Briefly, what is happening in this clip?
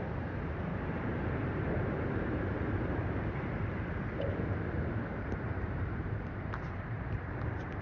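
Loud, steady noise of interstate highway traffic crossing the twin bridges overhead, heard from beneath the decks.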